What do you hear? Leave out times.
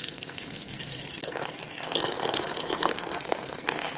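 Hot water poured from a kettle onto dried rice noodles in a steel bowl.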